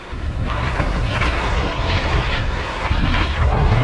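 Wind buffeting the microphone in a heavy, steady rumble while skiing fast down a steep snow couloir, with the skis scraping and hissing through spring snow in a surge about every second as each turn is made.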